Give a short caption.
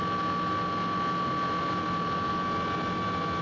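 Boeing 777-200 airliner heard from inside the cabin: a steady engine and airflow drone with a strong, constant high whine over it.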